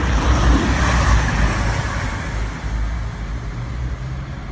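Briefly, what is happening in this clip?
Class 222 Meridian diesel multiple unit passing alongside the platform at speed.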